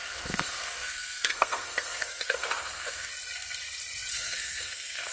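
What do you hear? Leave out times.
Salt-and-turmeric-rubbed fish pieces sizzling as they fry in hot mustard oil in a kadai.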